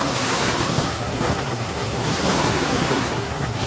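Wind buffeting the microphone over the wash of the sea: a steady rushing noise that swells and eases every second or so.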